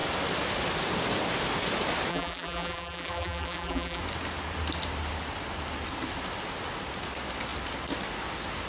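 Typing on a laptop keyboard: irregular key clicks start about two and a half seconds in, the first one the loudest, and stop near the end, over a faint hiss.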